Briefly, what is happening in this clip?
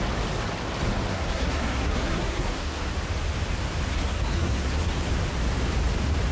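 Water rushing over a large waterfall: a steady, dense noise with a deep low rumble underneath.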